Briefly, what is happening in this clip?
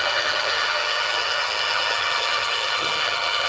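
Electric Tre Spade tomato-milling machine running steadily, its motor humming as cooked tomatoes are pressed through to separate the purée from the skins and seeds.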